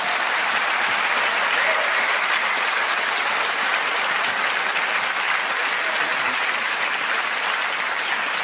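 Audience applauding, a steady round of clapping that holds throughout.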